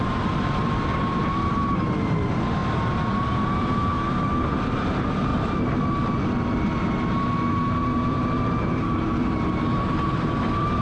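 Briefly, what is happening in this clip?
John Deere 6155R tractor's six-cylinder diesel running steadily while the tractor pushes snow with a front-mounted plow: a dense, even rumble with a high whine that slowly rises and falls in pitch.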